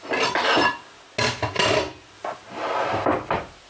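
Handling noise close to the microphone: cloth rustling and several sharp clacks and knocks, the loudest two about a second and a half and two seconds in.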